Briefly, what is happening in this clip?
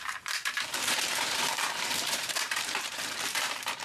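Plastic cassette tapes clicking and clattering against each other as hands handle them.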